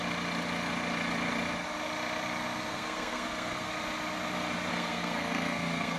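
Corded electric jigsaw running steadily while cutting through a plywood sheet, its pitch shifting slightly about one and a half seconds in.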